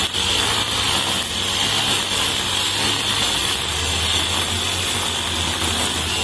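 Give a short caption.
Four-stroke petrol brush cutter with a nylon trimmer-line head running steadily at cutting speed, the spinning line whirring as it cuts grass.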